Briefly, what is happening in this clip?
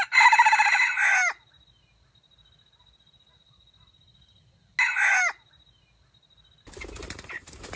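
Red junglefowl rooster giving a short, stuttering crow with a break in it.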